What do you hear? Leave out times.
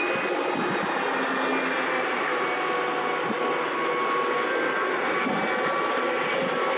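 Engines and pumps of heavy construction machinery on a concrete-pouring barge running steadily: a continuous drone with several held tones that waver slightly in pitch.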